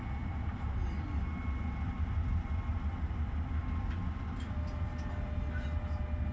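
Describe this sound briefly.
GEC-Alsthom TFS tram running along its rails, heard from the driver's cab.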